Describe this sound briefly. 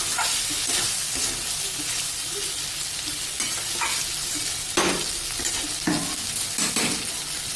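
Small whole potatoes and spice paste sizzling in hot oil in a metal kadai, with a flat metal spatula scraping and knocking against the pan as they are stirred.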